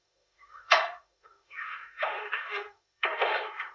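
A sharp click, then a run of scratchy strokes: a line being marked along the edge of a clear plastic template on the steel base of a cut-off saw stand, with the plastic sliding and tapping on the metal.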